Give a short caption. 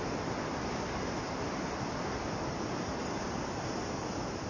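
Fast water pouring through a river weir and churning white in the outflow below it.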